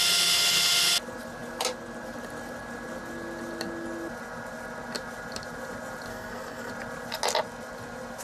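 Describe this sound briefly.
A small motor-driven machine running steadily.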